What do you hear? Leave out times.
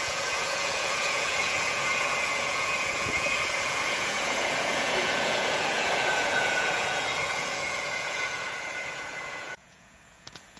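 Freight train of flat wagons passing on the main line, the wagon wheels running over the rails with a steady rumble and clatter and a few thin high tones above.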